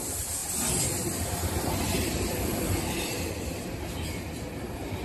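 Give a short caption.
Double-stack container freight train passing close by, its steel wheels rumbling over the rails in a steady, loud rush of noise.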